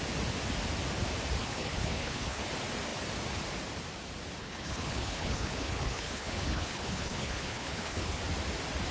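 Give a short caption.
A large waterfall pouring down steep rock slabs: a loud, dense, steady rush of falling water.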